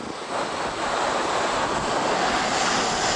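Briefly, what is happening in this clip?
Snow tube sliding fast down a packed-snow tubing lane: a loud, steady rushing of the tube scraping over snow and wind buffeting the microphone.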